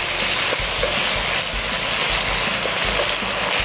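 Aromatics (lemongrass, lime leaves, garlic and chillies) sizzling and crackling steadily in hot oil in a wok while a spatula stirs them.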